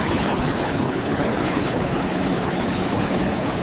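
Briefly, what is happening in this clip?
Jet ski engines droning steadily under a heavy rush of wind on the microphone and churning spray, with the noise swelling now and then as the craft ride across the sea.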